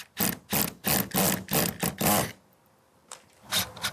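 Cordless screw gun driving gasketed roofing screws through a rubber pipe boot's flange into a steel standing seam panel in short trigger pulses. There are about seven quick bursts over two seconds, a pause, then another run near the end, feathering the screws down to seat the washers without tearing the boot.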